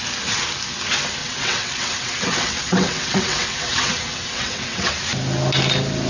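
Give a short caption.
Chicken and bok choy sizzling steadily in a nonstick frying pan while being stir-fried with a wooden spatula, which knocks and scrapes against the pan now and then.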